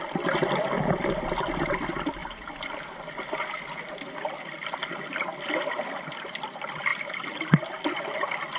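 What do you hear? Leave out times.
Underwater ambience heard through a camera housing while snorkeling: a steady crackling hiss of moving water with many fine clicks.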